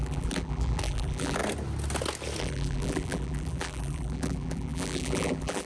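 Ice cracking and crunching as a gloved hand breaks the ice coating off a car's rear wiper blade and rear window, with a handful of sharp cracks as chunks snap loose and clatter off the glass. A steady low rumble runs underneath.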